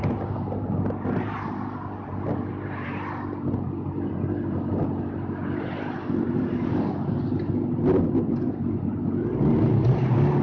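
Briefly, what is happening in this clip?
Sport motorcycle engine running under way, with wind rushing over the microphone in gusts.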